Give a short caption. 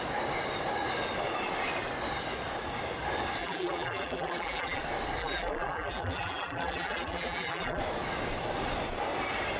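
BNSF train rolling past, its wheels running steadily on the rails with faint wavering squeal and scattered clacks.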